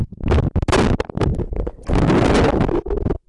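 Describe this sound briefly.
Muffled underwater sound picked up by a camera in a waterproof housing: a steady low rumble and gurgle of water moving against the housing.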